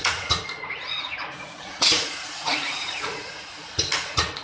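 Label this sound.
labeling machine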